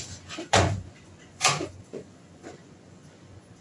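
A handful of short, sharp knocks and clicks in a quiet room. The two loudest come about a second apart near the start, with fainter ones around them.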